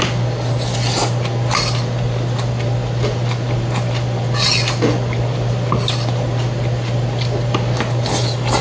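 Eating sounds: chewing mouthfuls of mixed rice, and a metal spoon clinking and scraping in a stainless steel bowl, with short clicks here and there. The sharpest clink comes about two seconds in. A steady low hum runs underneath.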